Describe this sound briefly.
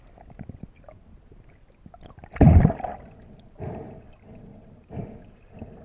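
Muffled underwater sound of a freediver moving through a lake: water swishing and gurgling, with scattered clicks and knocks.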